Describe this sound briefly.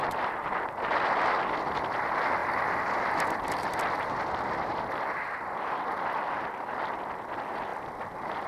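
Bicycle tyres rolling over a dirt and gravel road, with wind on the microphone.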